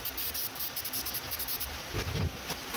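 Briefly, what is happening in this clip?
Aerosol spray paint can hissing in repeated short bursts.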